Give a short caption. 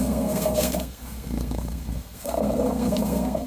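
British Shorthair mother cat purring steadily while nursing her newborn kittens.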